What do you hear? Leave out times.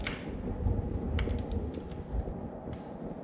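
Hand tools working on bolts: a socket wrench and an open-end wrench tightening the steel bolts of a motorcycle crash-bar bracket. Scattered, irregular metal clicks and clinks come over low fumbling handling noise.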